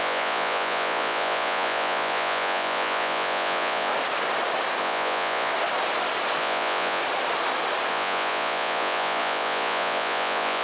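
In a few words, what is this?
stream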